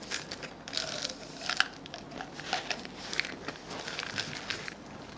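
Plastic supplement packaging being handled, crinkling and clicking in an irregular run of small crackles and taps, the sharpest about one and a half seconds in.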